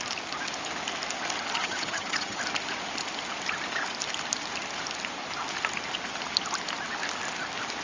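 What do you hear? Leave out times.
A flock of mallards dabbling in a shallow muddy puddle: many quick, faint clicks and slurps of bills sifting water and mud, with occasional quacks.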